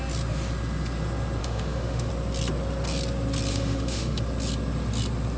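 An engine idling steadily, making a low even hum, with several brief scratchy handling noises over it.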